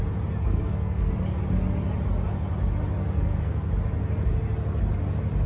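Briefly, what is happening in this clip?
Steady, loud low rumble of a Ro-Pax car ferry under way, with the ship's engines running and wind buffeting the microphone on the open deck.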